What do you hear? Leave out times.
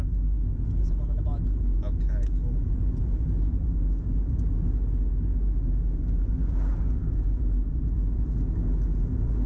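Low, steady rumble of a car's engine and tyres heard from inside the cabin while driving at an even speed.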